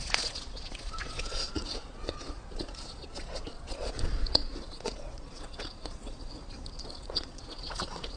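A person biting into and chewing a Chinese hand-grabbed pancake (shou zhua bing) wrap, with scattered crisp crunches and a louder thump about four seconds in.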